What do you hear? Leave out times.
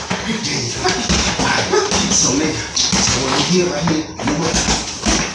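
Boxing gloves landing punches during sparring and pad work.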